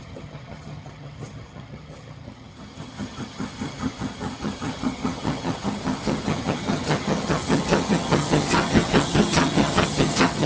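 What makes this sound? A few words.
steam locomotive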